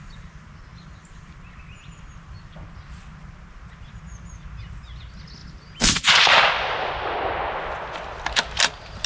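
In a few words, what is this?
rifle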